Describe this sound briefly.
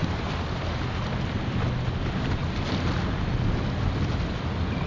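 Motorboat engines running over the wash of waves, with wind buffeting the microphone.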